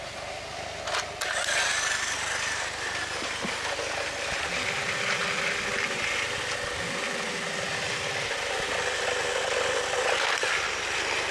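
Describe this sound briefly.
Battery-powered Thomas & Friends toy train running on its track: a small motor running steadily with rattling from the wheels and track, and a few sharp clicks.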